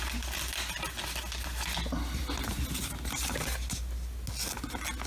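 Soft clear plastic card sleeve rustling and crinkling, with scattered light ticks, as a baseball card is handled and slid into it.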